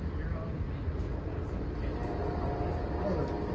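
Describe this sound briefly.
Steady rumble and rush of a passenger train coach rolling at speed, heard from inside the car.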